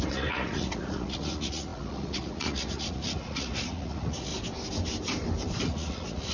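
Wide, water-loaded bamboo-handled wash brush stroking across coarse 100% cotton watercolour paper to wet it, heard as faint, intermittent soft brushing.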